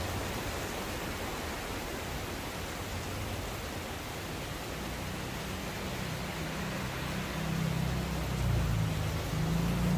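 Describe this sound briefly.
Rain falling steadily, a continuous even hiss.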